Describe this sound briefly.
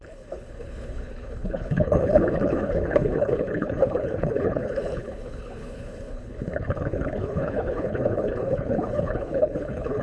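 A scuba diver's regulator exhaust.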